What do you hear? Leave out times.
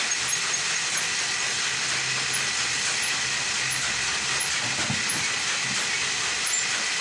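Pirn-winding machine for weft bobbins running at full speed, a steady mechanical whir.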